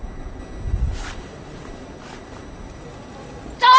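Weightlifting hall with a few faint knocks and clicks while the lifter sets up at the barbell. Near the end a sudden loud, high shout rings out as she pulls the 100 kg bar into the clean.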